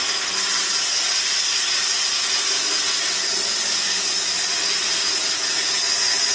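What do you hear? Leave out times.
Band saw cutting through a wooden plank: a steady, high-pitched hiss of the blade running through the timber, with a faint steady hum beneath.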